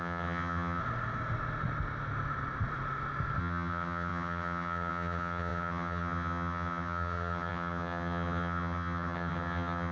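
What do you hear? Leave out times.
Yamaha YZF-R25's 249 cc parallel-twin engine running steadily under way in slow city traffic, its note changing little, with road and wind noise.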